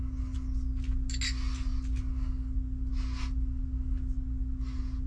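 Hands handling small plastic RC kit parts and a metal hinge pin: a few brief clicks and scuffs, the sharpest about a second in, over a steady low hum.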